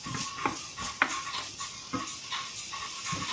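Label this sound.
frying pan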